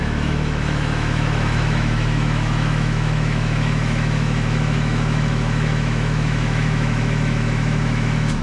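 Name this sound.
tractor engine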